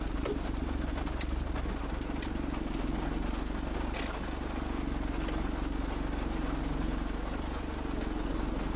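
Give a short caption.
Road vehicle driving along.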